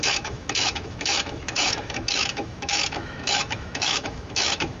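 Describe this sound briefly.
Ratchet wrench being worked back and forth on a brake caliper bolt.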